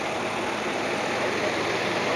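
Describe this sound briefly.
Boeing 777 freighter's GE90 jet engines on final approach: a steady rushing noise that grows slowly louder as the aircraft draws nearer.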